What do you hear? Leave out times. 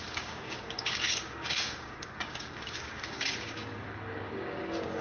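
Kitchen utensils knocking and clinking against pots, pans and dishes.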